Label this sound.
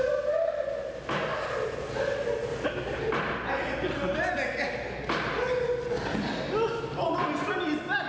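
grappling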